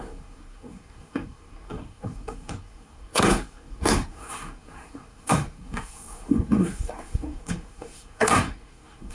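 Sharp knocks and clicks of a framed magnetic fly screen being handled against its window frame: four stronger knocks, the loudest about three and a half and eight and a half seconds in, among lighter clicks and rustling.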